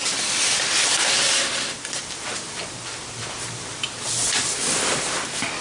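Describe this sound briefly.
A large hardcover book slid back into a row of books on a shelf: cardboard and paper scraping against the neighbouring books, with scattered light taps as the spines are pushed straight.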